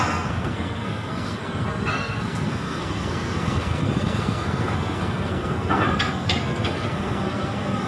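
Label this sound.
reversing alarm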